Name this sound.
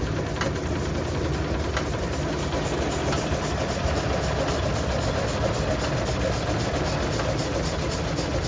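steam engine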